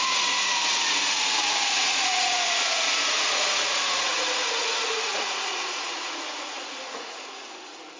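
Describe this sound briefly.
Bench grinder with a belt linisher attachment running with a steady whine.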